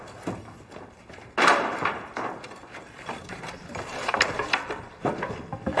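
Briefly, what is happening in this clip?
Wooden planks and rubble being shifted and dropped.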